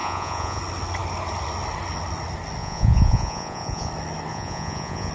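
A steady, high insect trill with short breaks, typical of crickets, over faint wind on the microphone, with low thumps at the start and about three seconds in.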